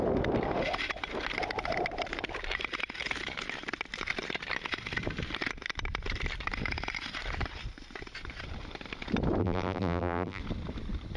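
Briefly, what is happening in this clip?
Long-distance tour skates gliding and scraping over clear black lake ice, with many small sharp clicks and cracks throughout.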